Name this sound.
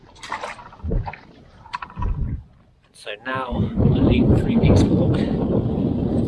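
wind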